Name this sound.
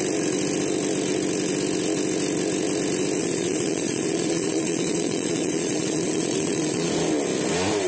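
chainsaw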